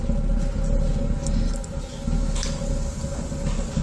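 Waste-oil stove burning with a steady low rumble and a faint steady hum. A single short click comes about two and a half seconds in.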